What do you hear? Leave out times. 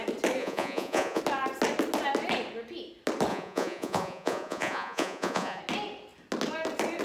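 Tap shoes striking a hard studio floor in quick rhythmic strokes as a tap dancer steps through a routine, with a woman's voice speaking over them.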